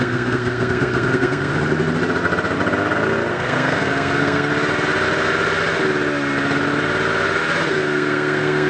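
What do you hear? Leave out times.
Arctic Cat 600 EFI two-stroke twin snowmobile engine, exhausting through a stock Polaris 800 muffler, running at a steady idle just after being pull-started.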